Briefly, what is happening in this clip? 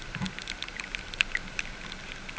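Light rain pattering close to the microphone in irregular sharp ticks, with a few dull low bumps.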